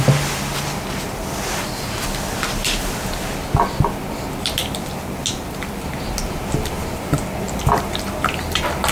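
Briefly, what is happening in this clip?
Silicone spatula stirring and folding mascarpone and cream in a glass bowl: soft wet squishing with scattered light taps of the spatula against the glass.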